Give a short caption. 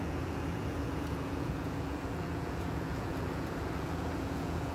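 Steady drone of running diesel machinery.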